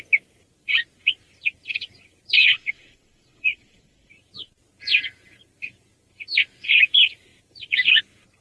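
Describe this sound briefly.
European starling calling.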